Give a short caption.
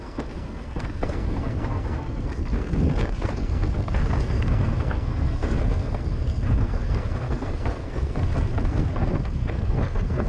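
Mountain bike descending a rough dirt trail at speed: wind rushing over the microphone, tyres rolling over dirt, and the bike rattling and clattering over bumps. The noise swells and dips.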